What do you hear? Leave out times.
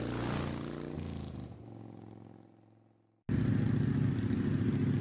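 Ducati sportbike engine running on a rear stand, starting abruptly and idling steadily.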